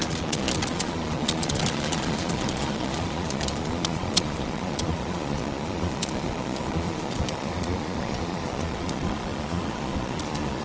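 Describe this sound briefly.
Hail and heavy rain drumming on a car's roof and windscreen, heard from inside the car.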